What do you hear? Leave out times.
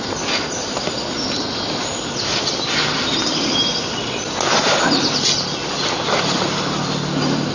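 A Mora 510 knife shaving curls off a wet conifer stick while making feather sticks: irregular short scraping cuts, a few of them sharper and louder.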